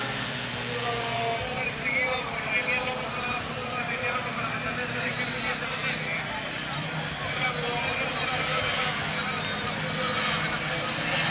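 Racing motorcycle engines running on the circuit, their pitch holding fairly steady. One bike grows louder over the last couple of seconds as it comes past close by.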